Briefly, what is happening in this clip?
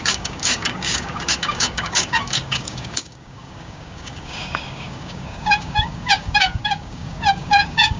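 Socket ratchet clicking in quick runs while brake caliper bolts are backed out with a hex bit.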